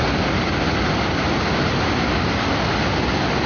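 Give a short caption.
Senga Falls, a large waterfall plunging into a rocky pool, rushing steadily as a dense, even roar of falling and churning water.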